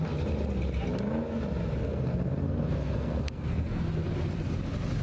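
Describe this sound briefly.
Ford Mustang Shelby GT500's supercharged V8 revved in a few rising and falling blips as the car drives slowly past.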